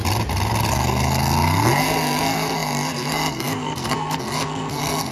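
Lifted trucks' engines running hard under load in a tug-of-war pull. About one and a half seconds in, the engine note climbs, then holds high and wavers up and down as the trucks strain against each other.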